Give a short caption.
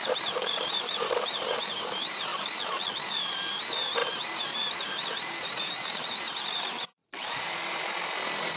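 Corded electric drill serving as the headstock of a homemade wood lathe, running steadily with a high motor whine that wavers as a chisel cuts the spinning wooden blank.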